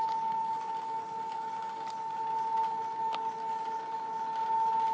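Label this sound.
stepper motor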